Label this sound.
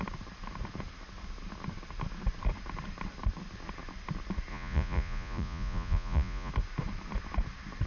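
footsteps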